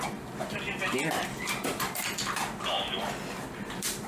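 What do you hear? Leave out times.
Young Rottweiler-mix dogs taking and chewing crunchy dog treats: a run of sharp, irregular crunching clicks.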